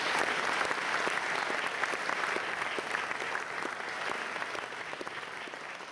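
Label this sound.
applause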